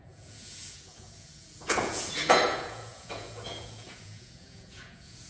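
Old crawler tractor engine being turned over slowly by hand while the cylinders are checked one by one. A short click, then a loud sliding, scraping rush of noise about two seconds in that ends abruptly, followed by a few faint knocks.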